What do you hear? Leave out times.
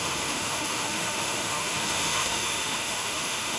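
Large band sawmill running steadily, its blade sawing lengthwise through a big teak log.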